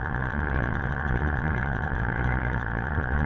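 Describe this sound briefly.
Steady engine hum with road and wind noise from a moving vehicle, heard from the vehicle itself as it cruises at an even speed.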